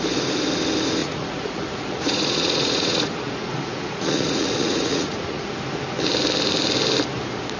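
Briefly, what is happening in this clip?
Two small electric motors on a DRV8833 motor driver under Arduino control, faintly whirring with a high whine.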